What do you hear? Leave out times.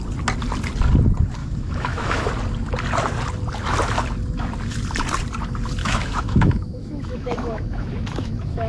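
Legs wading through shallow water.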